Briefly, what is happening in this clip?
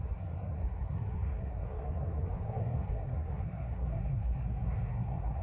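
Dubai Metro train running on an elevated track, heard from inside the carriage: a steady low rumble with a fainter whine above it.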